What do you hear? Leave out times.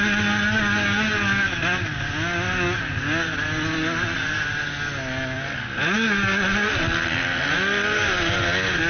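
Dirt bike engine revving up and down while being ridden, its pitch rising and falling over and over.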